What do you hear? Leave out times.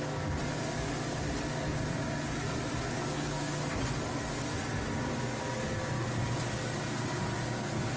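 Fishing boat's engine running steadily under way, a constant drone with a dense rush of noise over it.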